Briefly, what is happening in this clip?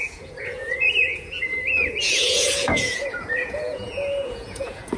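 Birds singing outdoors.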